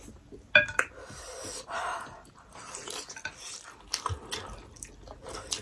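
Eating sounds as two people chew mutton momos and smack their lips, with small wet clicks throughout. A sharp, short clink of dishes comes about a second in.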